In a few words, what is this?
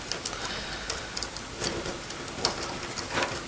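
wire handling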